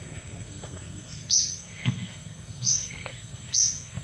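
A bird chirping in the forest canopy: short, high chirps that drop slightly in pitch, roughly one a second, starting about a second in.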